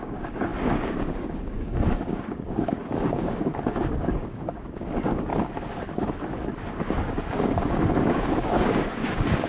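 Wind buffeting the camera microphone, mixed with the scraping hiss of a snowboard sliding over snow as the rider sets off down the slope. The noise rises and falls unevenly throughout.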